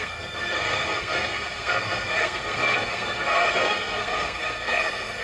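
Midland 5001z CB radio receiving on channel 24: a continuous hiss of static with faint, garbled voices coming through it.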